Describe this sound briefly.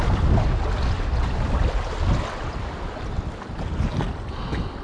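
Wind buffeting the microphone in a steady, gusting low rumble, with waves lapping against the rocks underneath.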